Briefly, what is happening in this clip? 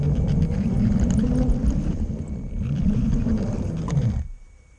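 LEGO train's electric motor running under load, heard from on board, its whine rising and falling in pitch as the speed changes, with clicks from the wheels on the plastic track.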